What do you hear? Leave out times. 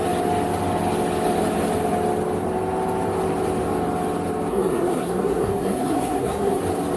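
Energreen ILF S1500 self-propelled boom mower running steadily under load, its engine and hydraulic drive holding several steady tones.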